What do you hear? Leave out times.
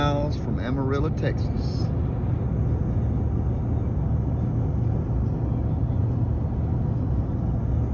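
Steady low road and engine rumble inside a truck cab cruising at highway speed.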